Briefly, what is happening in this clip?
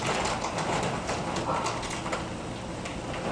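Rustling and shuffling of a person moving in a small room.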